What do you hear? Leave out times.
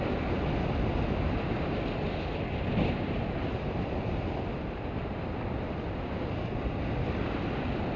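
Wind rushing over the camera's microphone from the paraglider's airspeed.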